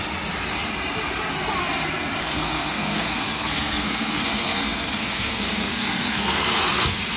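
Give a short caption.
Steam tank locomotive moving through a station, its hissing steam running steadily.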